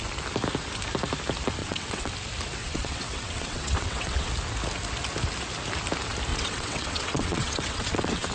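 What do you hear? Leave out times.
Steady rain falling on wet paths, stone steps and leaf-covered ground, with many sharp, close drop hits standing out over an even patter.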